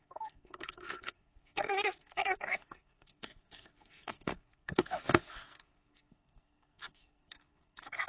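Fast-forwarded handling noise: a string of short knocks, clicks and rattles as a heavy metal pedestal computer case is gripped and tipped over onto its side, sped up so everything sounds quick and squeaky.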